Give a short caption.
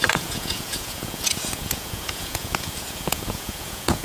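Small wood fire of split kindling crackling, with irregular sharp pops and snaps.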